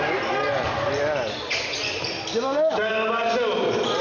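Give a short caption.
A basketball dribbled on a hardwood gym floor during live play, with players and spectators shouting and talking in the large gym.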